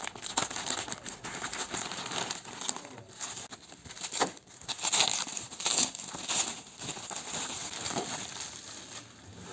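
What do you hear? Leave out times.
Plastic packaging crinkling and tearing as a parcel is unwrapped by hand, with scattered sharp crackles.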